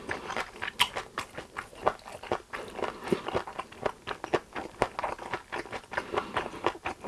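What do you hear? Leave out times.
Close-miked eating of japchae, stir-fried glass noodles with vegetables and meat.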